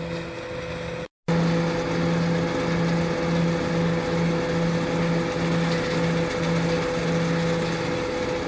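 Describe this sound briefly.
Straddle olive harvester running as it passes over an olive hedgerow, its engine and shaking head making a loud, steady hum.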